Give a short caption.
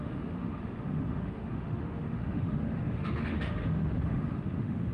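Tram running on rails, heard from inside the car: a steady low rumble of wheels and running gear.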